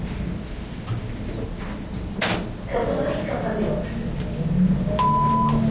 sound of a lift moving between floors
elevator, lift, move